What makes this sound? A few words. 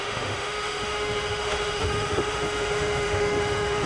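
model jet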